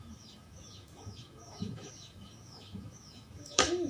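A small bird chirping over and over in the background, short high descending chirps about three or four a second. Near the end, a sharp knock as the noodle cup is tipped against a plate.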